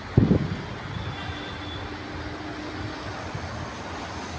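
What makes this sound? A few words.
road traffic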